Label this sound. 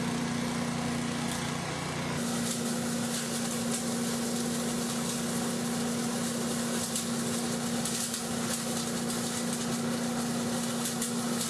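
leaf vacuum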